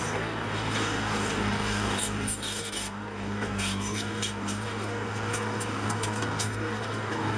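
Diesel engine of earthmoving machinery running steadily, with scattered metallic clicks and clatters, thickest in the middle.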